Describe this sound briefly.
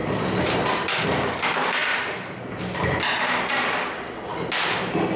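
Hard candies being crushed in a hand-cranked meat grinder: a few short spells of crunching and cracking.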